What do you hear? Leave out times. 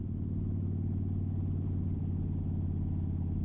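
Harley-Davidson motorcycle's V-twin engine running steadily at cruising speed, heard from the moving bike.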